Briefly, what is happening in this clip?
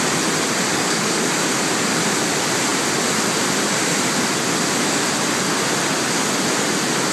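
Fast, swollen river rushing through whitewater rapids below a dam: a loud, steady rush of churning water.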